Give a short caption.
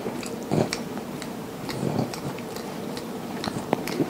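Boston terrier licking another dog's mouth and face close up: faint, irregular clicking and smacking of the tongue, with no steady rhythm.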